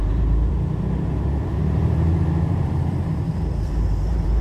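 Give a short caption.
Heavy truck's engine and road noise heard from inside the cab while driving: a low, steady drone whose pitch shifts several times.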